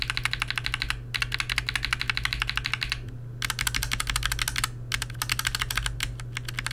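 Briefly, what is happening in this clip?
Mechanical keyboard typing on a hot-swap polycarbonate Think6.5 with a 4.5 mm polycarbonate plate, fitted with stock Naevy tactile switches: fast two-handed typing with UHMWPE stems.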